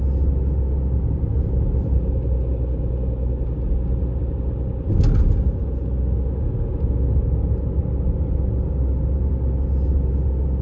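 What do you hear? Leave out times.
Diesel all-wheel-drive vehicle being driven.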